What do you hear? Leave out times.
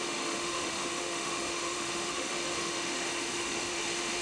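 Steady in-flight cockpit noise of a Panavia Tornado GR4: the rushing hum of airflow and its two RB199 turbofan engines, even and unbroken, with a faint held tone running through it.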